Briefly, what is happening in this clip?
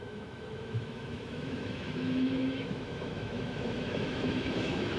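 ČD class 471 CityElefant double-deck electric multiple unit approaching and passing close by, its rail and running noise growing steadily louder.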